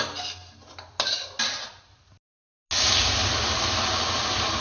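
A metal spoon scraping and clinking against a kadhai as roasted churma is scooped out, with a few sharp knocks. After a short cut, hot water is poured into the hot kadhai, a loud steady hiss that fades slowly as it steams.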